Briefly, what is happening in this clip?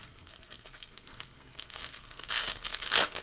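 Silver foil wrapper of a sealed trading-card pack crinkling as it is handled and torn open.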